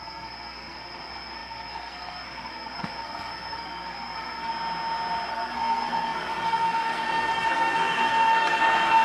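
Taiwan Railways EMU700 electric multiple unit approaching along the platform, its running noise growing steadily louder, with a steady high whine that strengthens as it nears.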